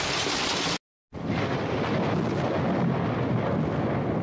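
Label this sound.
hail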